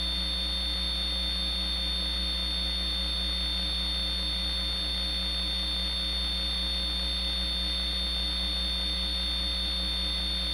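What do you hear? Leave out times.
Steady electrical mains hum with a thin, high whine over it, unchanging, with no other sound.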